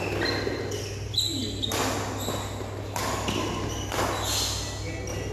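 Badminton doubles rally: about four sharp racket hits on the shuttlecock, roughly a second apart.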